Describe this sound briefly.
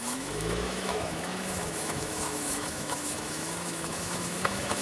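A series of sharp clicks and taps from a longboard's push-off on wet asphalt.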